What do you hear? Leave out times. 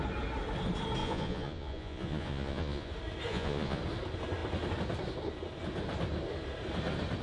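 Freight train of covered hopper cars rolling past close by, its wheels clacking in a steady rhythm over a continuous rumble.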